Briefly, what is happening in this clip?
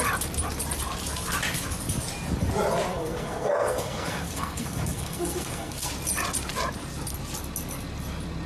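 Two dogs playing.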